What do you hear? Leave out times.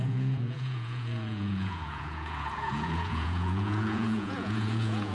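Opel Corsa rally car's engine revving hard, its pitch climbing and dropping back several times through gear changes and lifts.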